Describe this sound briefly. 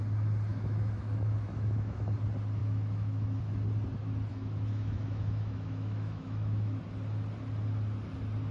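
A boat engine running with a steady low hum, with wind rumbling on the microphone.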